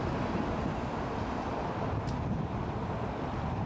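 Steady outdoor background rumble, with no firework bursts.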